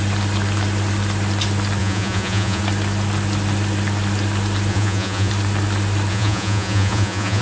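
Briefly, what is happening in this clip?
Plantain slices frying in hot oil in a pan.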